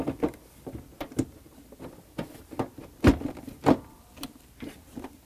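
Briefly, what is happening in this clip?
White plastic dishwasher control panel being handled and pressed onto the door: scattered light clicks and knocks of plastic.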